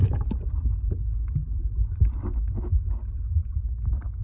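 Underwater sound picked up by a phone sealed in a waterproof diving case: a muffled low rumble of moving water against the case, with scattered clicks and pops. The sharpest knock comes a little past two seconds in.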